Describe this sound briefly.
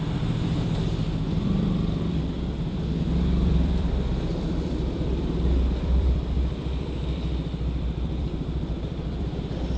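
Yamaha R15's 155 cc single-cylinder engine through a Ronin Black Katana aftermarket racing exhaust, idling.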